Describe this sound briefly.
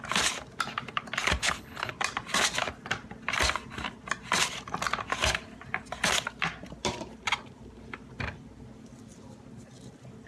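Tupperware Mandolin slicer, dicing a potato on its larger blade setting: a quick, irregular run of plastic clicks and clacks as the hinged handle is worked and the potato is pushed through the blades.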